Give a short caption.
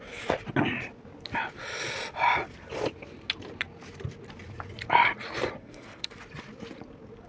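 Fast eating of dahi bhalla, yogurt-soaked lentil fritters: metal spoons scraping and clicking on paper plates, with close chewing and biting mouth noises. A faint steady hum sits underneath.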